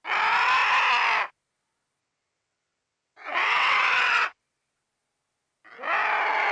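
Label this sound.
boar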